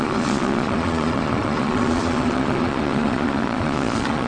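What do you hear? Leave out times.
New Holland TM140 tractor's six-cylinder diesel engine running steadily under light load as the tractor drives slowly forward, heard from inside the cab, pulling away smoothly with no jerking.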